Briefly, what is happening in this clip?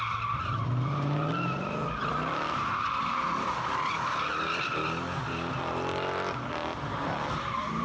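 Yellow Pontiac GTO doing a burnout and donuts.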